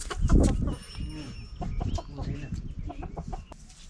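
A chicken clucking, with scattered short knocks and a loud low thump about half a second in.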